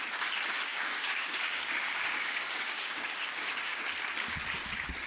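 Audience applauding, many people clapping steadily; the clapping dies away near the end.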